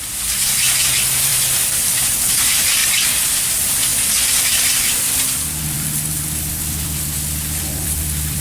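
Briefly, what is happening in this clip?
Irrigation zone running with MP rotator multi-stream rotary nozzles: a steady hiss of water streams spraying over lawn and plants, louder and more crackly in spells.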